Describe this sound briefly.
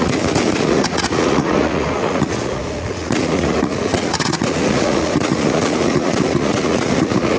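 Fireworks display firing a continuous barrage: dense, rapid crackling and popping with frequent louder bangs, hardly a break throughout.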